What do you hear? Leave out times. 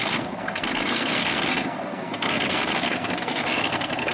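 Old tractor diesel engine running with its bonnet off, cold-started and smoking heavily, revved up and down in repeated surges.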